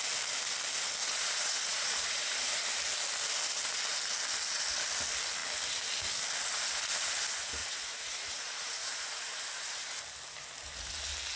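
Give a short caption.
Diced carrots in a little oil in a nonstick frying pan, faintly sizzling with a few small clicks.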